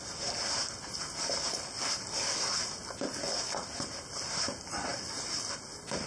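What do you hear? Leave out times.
A hand mixing sticky sourdough dough of flour, water and starter in a plastic bowl, giving irregular soft clicks and crackles as the fingers squeeze the dough and brush the bowl's sides.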